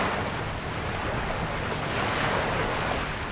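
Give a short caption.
Shoreline sound of small waves washing and wind.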